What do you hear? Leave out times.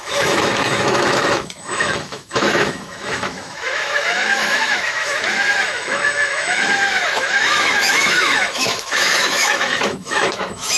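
Element RC Trailrunner 1/10 crawler driving: its electric motor and geared drivetrain whine in short bursts, the pitch rising and falling with the throttle, while the tyres scrape and knock over rock and wooden boards.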